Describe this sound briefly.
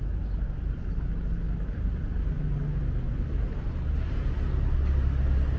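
Street traffic ambience with a motor vehicle's engine running close by.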